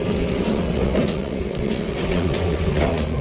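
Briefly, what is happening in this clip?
Long-arm excavator's diesel engine and hydraulics running steadily, heard from inside the cab, a constant low rumble with scattered faint clicks and knocks as the bucket works wet mud.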